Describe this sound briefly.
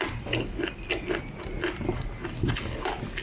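Wooden spoon clicking and scraping against a glass bowl while scooping a thick seed mixture, mixed with close-up chewing and mouth sounds.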